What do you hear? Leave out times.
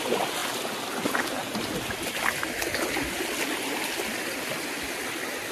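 Shallow rocky stream trickling and babbling over stones, a steady wash of water with small faint splashes.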